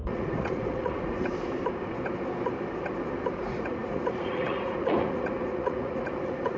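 A car's turn-signal indicator clicking steadily, about five clicks every four seconds, heard inside the cabin over a low hiss. One louder knock comes about four and a half seconds in.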